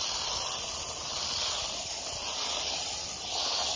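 Jet of water from a hose nozzle spraying onto a rubber entrance mat, a steady hiss, as pre-spray and ice-melt residue are flushed out of it.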